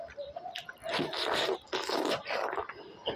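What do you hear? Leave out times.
Close-up mukbang eating sounds: wet chewing and lip smacking of smoked chicken and rice eaten by hand, made of many short, irregular clicks.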